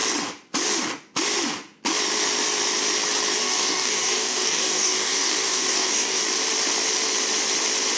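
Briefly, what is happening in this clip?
Immersion hand blender motor pulsed in four short bursts.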